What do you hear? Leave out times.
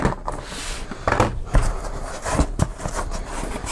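Cardboard box and its inner packaging being handled and opened by hand.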